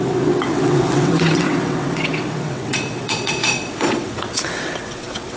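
Triple sec poured faintly into a copper jigger, then a quick run of sharp, ringing metal and glass clinks, about half a dozen in under two seconds, as the jigger and liqueur bottle are handled over the copper shaker.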